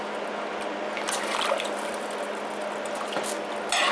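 A metal spoon stirring chicken pieces, onions and water in a pot, with wet sloshing and squishing and a louder clatter of the spoon near the end.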